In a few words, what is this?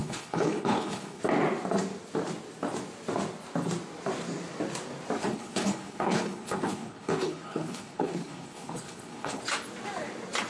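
footsteps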